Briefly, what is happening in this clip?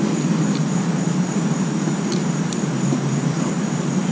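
Crickets chirping: a steady high trill over a low, even background rumble.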